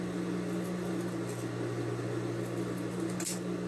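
Scissors snipping through the sewn seam allowance of cotton fabric, soft cuts with one sharper snip about three and a half seconds in, over a steady low electrical hum.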